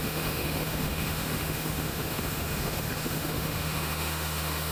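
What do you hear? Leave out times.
Freshly overhauled Volvo D7E inline six-cylinder diesel idling steadily with its valve cover off and the rocker gear exposed.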